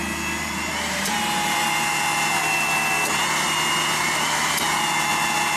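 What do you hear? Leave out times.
Electric hydraulic pump unit driving a hydraulic torque wrench, running with a steady motor drone and whine whose pitch shifts in steps. It is louder.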